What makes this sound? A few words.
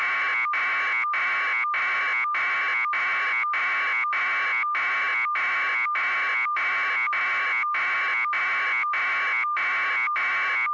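buzz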